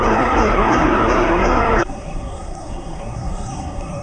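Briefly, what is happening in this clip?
Woodland birds chirping and singing.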